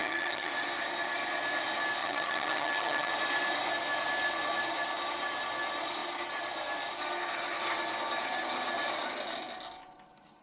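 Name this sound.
lathe drilling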